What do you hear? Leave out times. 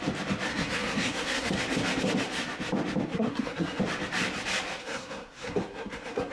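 Hand sanding of a wooden countertop edge with a sanding block.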